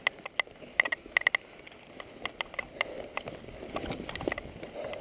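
Mountain bike rattling over a rough dirt trail: irregular sharp clicks and knocks from the bike's parts, over a low rumble of riding.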